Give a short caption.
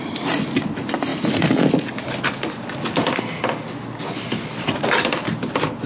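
Irregular clicks, knocks and light metallic rattles of hand tools and small hardware being handled while fitting parts, with a few sharper knocks.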